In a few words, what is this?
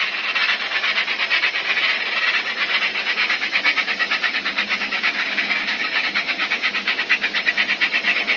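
model train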